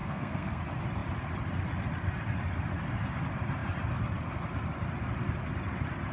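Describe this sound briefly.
Freight cars of a mixed freight train rolling past, a steady rumble of steel wheels on rails.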